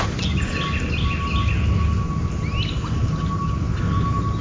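Outdoor ambience: a steady low rumble with a thin steady whine, and faint bird chirps about half a second in and a short bird call a little past the middle.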